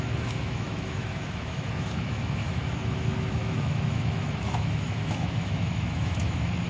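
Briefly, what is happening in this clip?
A steady low mechanical hum, like a motor running, with a few faint crunching clicks as a dog gnaws a piece of raw chicken.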